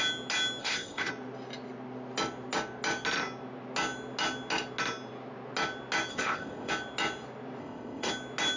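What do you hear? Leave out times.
Blacksmith's hand hammer striking a red-hot bar on the anvil face while forging a chisel point.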